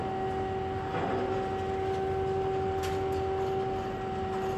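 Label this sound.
boat crane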